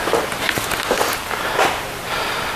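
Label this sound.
handling noise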